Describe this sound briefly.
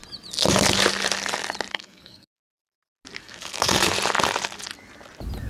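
A car tyre rolling over and crushing raw potatoes: three separate bursts of cracking and crunching as the potatoes split and flatten under the tread.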